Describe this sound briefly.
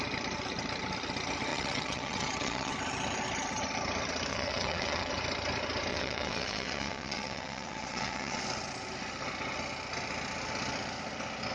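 Massey Ferguson 9000 tractor's diesel engine running steadily, driving a trailed Atlas Copco air compressor through its PTO shaft.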